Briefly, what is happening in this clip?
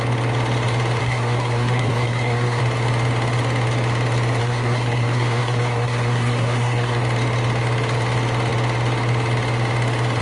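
8mm movie projector running: a steady, unchanging mechanical whirr with a strong low hum.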